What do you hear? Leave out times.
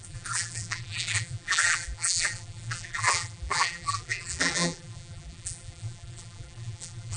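Small plastic tub of clear jelly slime being opened and the slime worked out of it.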